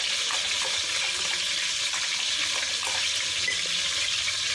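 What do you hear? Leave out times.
Veal roast cooking in oil in a steel pot on a gas stove, sizzling steadily.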